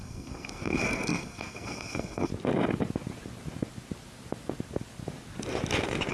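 A Groenendael (Belgian Sheepdog) scrambling and leaping after a laser dot: short rushes of paws scuffling on carpet, then a run of sharp clicks and knocks from its claws against a door and the floor.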